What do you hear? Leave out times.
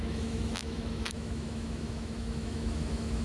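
Monorail running noise heard from inside the car: a steady hum over a low rumble.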